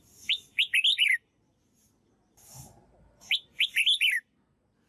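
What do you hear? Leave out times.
Red-whiskered bulbul singing.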